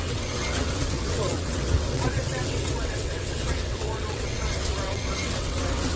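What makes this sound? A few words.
mechanical hum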